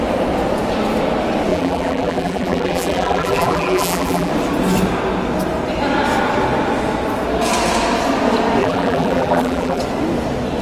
Mechelen, Belgique - Mass in the cathedral
End of the mass in the Sint-Rombouts cathedral. Baptisms of children and organ, people going out of the cathedral, silence coming back.